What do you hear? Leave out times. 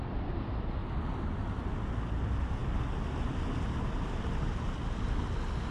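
Road traffic: cars and buses passing, mixed with the rumble of wind on the microphone.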